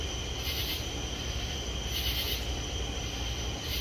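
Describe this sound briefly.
Night insects calling.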